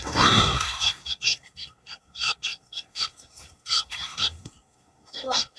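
Caged zebra finches calling: a busy run of short, repeated calls from several birds, with a loud rustling burst about half a second in.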